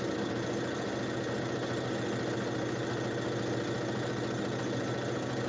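Electric sewing machine running steadily as it stitches a seam through pieced quilt fabric, stopping near the end.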